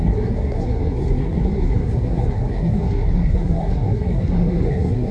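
Steady cabin rumble inside an Airbus A340-600 while it taxis, from its four Rolls-Royce Trent 500 engines at low power and the wheels rolling on the taxiway, with a faint steady whine above it.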